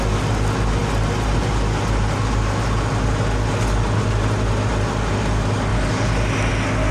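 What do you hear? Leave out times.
Fishing boat's engine running steadily: a loud, even low hum with a regular throb.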